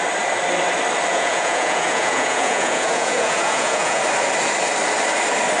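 A steady mechanical whir with a faint thin whine held through it.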